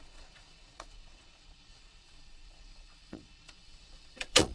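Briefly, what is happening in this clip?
Hand staple gun driving staples through jute insulation into a wooden cabin door.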